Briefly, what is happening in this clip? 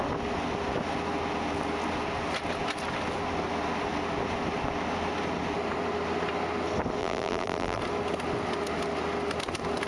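Mini excavator's diesel engine running steadily under hydraulic load while a screw-cone log splitter bores into a large log. The wood crackles and splinters continuously as the cone forces it apart.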